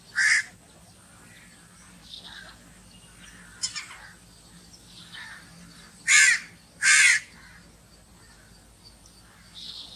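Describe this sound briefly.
Crows cawing.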